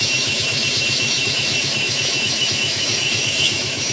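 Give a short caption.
A vehicle engine idling steadily, with a chorus of forest insects buzzing high above it.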